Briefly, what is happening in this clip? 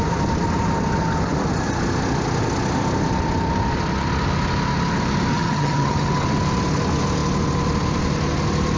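Go-kart engine running hard under racing load, its note rising and falling gently as the kart goes through corners, over a heavy low rumble on the onboard microphone.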